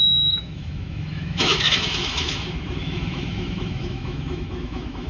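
Honda Activa scooter's single-cylinder four-stroke engine being started with the key: a short high beep just after the key turns, about a second of starter cranking as the engine catches, then the engine idling steadily.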